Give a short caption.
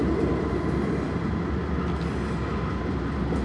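Norfolk Southern GE Dash 9-40CW diesel locomotives moving away along the track. Their engine drone and wheel rumble fade.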